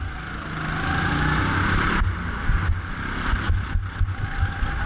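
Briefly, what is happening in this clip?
Go-kart running at race pace, recorded onboard.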